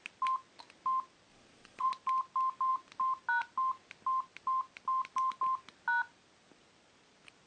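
Samsung SGH-D500 keypad tones: short single-pitch beeps as keys are pressed to scroll through menus, about sixteen in all, some in quick runs, each with a faint key click. Two of the beeps are a higher two-note tone, and the beeping stops about six seconds in.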